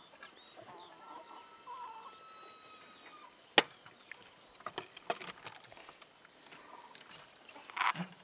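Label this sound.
animal calls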